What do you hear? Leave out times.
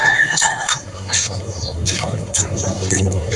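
Roosters crowing several times in the background, each crow a short curved call, over small clicks and smacks of close-up eating and a steady low hum.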